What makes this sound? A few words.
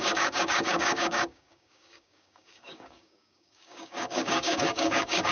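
hand saw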